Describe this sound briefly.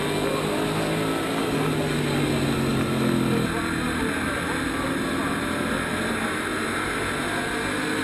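SK Modified race car V8 engine heard through an in-car camera at racing speed.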